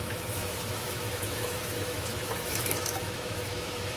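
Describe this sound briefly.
Tap water running into a bowl in a stainless steel sink as sliced chayote is rinsed by hand, over a steady hum.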